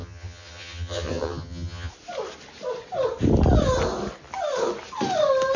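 Dalmatian puppies whining and play-growling while they chew and tussle over a new toy: a string of short calls sliding in pitch, with a louder, deeper growl about three and a half seconds in and a longer arched whine near the end.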